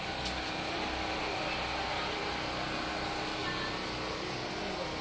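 An engine running steadily and fairly loud close by, with a constant hum and a pulsing low rumble.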